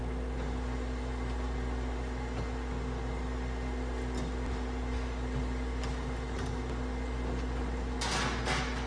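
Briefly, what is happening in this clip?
Steady low mechanical hum.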